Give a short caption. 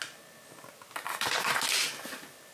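Thin clear plastic bag crinkling and rustling as it is handled, in several separate bursts.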